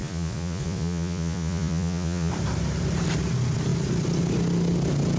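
A steady low engine hum from a motor running nearby, growing a little louder toward the end.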